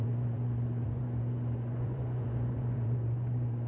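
Inside the cabin of a turboprop airliner on its descent: the steady low drone of the propellers, with a fainter hum above it and a thin high whine.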